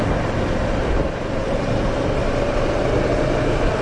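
Riding noise on a Kawasaki Versys 650: wind rushing over the microphone and the parallel-twin engine running steadily at road speed.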